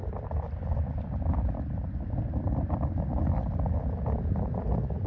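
Wind buffeting the microphone: a steady low rumble that rises and falls in small gusts.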